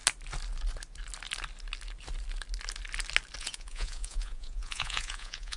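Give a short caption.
Clear glitter slime being stretched, folded and squeezed by hand, giving a dense, continuous crackling of many small pops and clicks.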